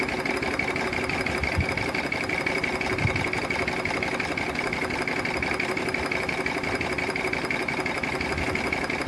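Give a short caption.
3½-inch gauge live-steam Rob Roy model tank locomotive running on blocks with its wheels spinning free: a fast, steady beat from the small engine and its motion.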